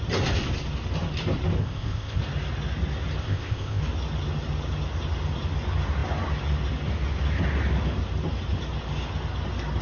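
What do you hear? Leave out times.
Semi truck's diesel engine idling with a steady low hum. Several sharp knocks cut through it.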